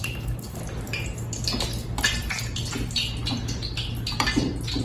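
Hands tossing buttermilk-soaked chicken thigh pieces around in a dish of cornstarch and flour dredge: soft, irregular patting and rustling, over a low steady hum.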